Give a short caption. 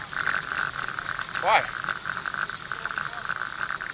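Night insect chorus: a steady, high, fast-pulsing trill that carries on without a break.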